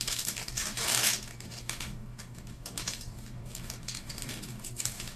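Wrapper of a pack of football trading cards being torn open and crinkled by hand: irregular crackling, loudest about half a second and a second in.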